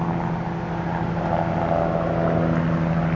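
A steady machine hum with several held tones underneath. A higher tone swells and then fades in the middle.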